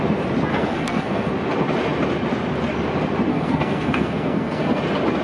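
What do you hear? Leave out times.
Long string of LHB express passenger coaches rolling past at low speed, their wheels clicking steadily over rail joints and points.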